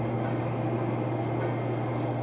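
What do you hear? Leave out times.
Steady low background hum with a faint hiss, and no distinct event apart from a couple of very faint soft clicks.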